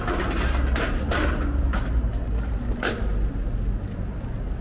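City street traffic noise, a steady low rumble, with brief rattles in the first second and a half and one sharp click about three seconds in.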